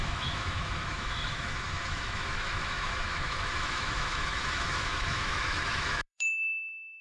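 Motorcycle running along a street, with a steady engine rumble and wind and road noise. About six seconds in the sound cuts out, and a single bright ding rings and fades away into silence.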